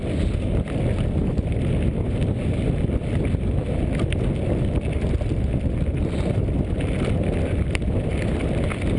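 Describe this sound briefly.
Mountain bike rolling fast down a rocky gravel track: wind buffets the microphone with a steady low rumble, and scattered clicks and rattles come from the tyres and bike over loose stones.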